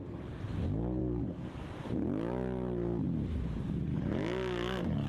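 Off-road vehicle engine revved up and down repeatedly, three full rises and falls in pitch each lasting about a second, with the tail of a fourth fading at the start.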